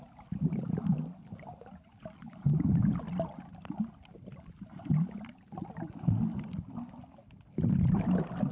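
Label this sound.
underwater noise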